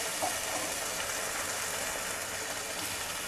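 Water poured from a bottle into a pan of frying vegetables, a steady splashing noise.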